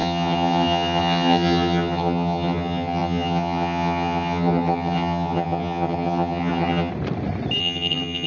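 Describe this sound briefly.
Motorcycle running at road speed with wind rushing over the rider's helmet.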